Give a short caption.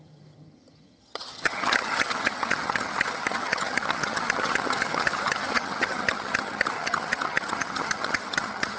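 Audience applauding, with many hands clapping densely.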